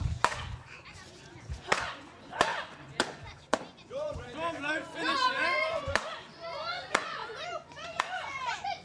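Swords striking shields in gladiator combat: about eight sharp knocks at irregular intervals, most close together in the first half, with voices around them.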